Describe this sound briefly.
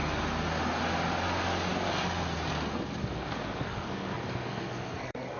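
Dense city street traffic passing close by: a steady wash of engine and tyre noise from cars, motorcycles and a city bus.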